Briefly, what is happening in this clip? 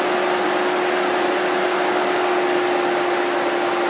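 BMW E65/E66 7 Series electric auxiliary engine-cooling fan running at full blast with a steady, very loud hum.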